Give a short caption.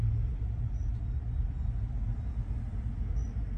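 Steady low rumble of idling vehicle engines.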